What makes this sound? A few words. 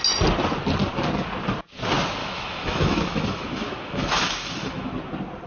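triangle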